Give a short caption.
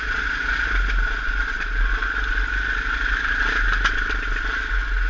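KTM off-road motorcycle engine running steadily under throttle on a rough, stony track. A few sharp clatters stand out.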